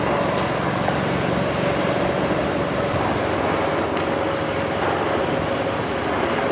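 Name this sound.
engine hum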